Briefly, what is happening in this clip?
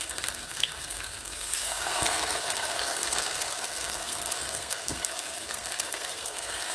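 Potato patties (aloo tikki) shallow-frying in oil in a nonstick pan: a steady sizzle with scattered crackles and pops.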